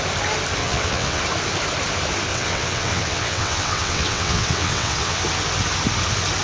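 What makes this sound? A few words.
stream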